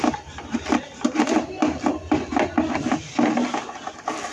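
A plastic cable connector and ribbon cable being pulled through a hole in a plastic chassis, making irregular small clicks and knocks.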